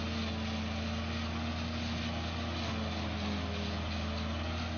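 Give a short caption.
Engine of a Lebanon silage processor running steadily under load as the machine chops standing corn and blows the silage into a wagon. Its pitch sags briefly now and then as it takes the crop.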